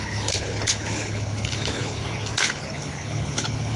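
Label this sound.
bamboo shoot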